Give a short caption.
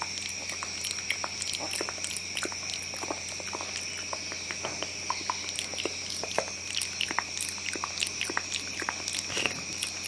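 Close-up ASMR mouth sounds.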